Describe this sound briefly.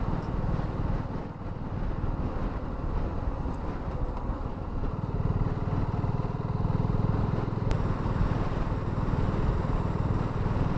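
BSA Gold Star 650's single-cylinder engine running steadily as the bike is ridden along a road, heard from the rider's position with wind and road noise mixed in.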